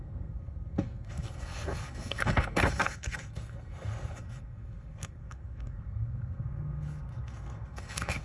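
Pages of a paper book being turned by hand: a rustle about a second in with a couple of sharp snaps of the page near three seconds, and a shorter rustle near the end.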